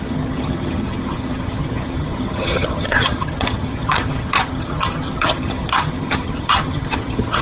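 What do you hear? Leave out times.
A person chewing crunchy food with her mouth.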